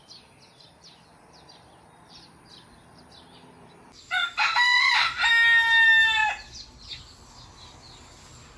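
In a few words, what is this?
rooster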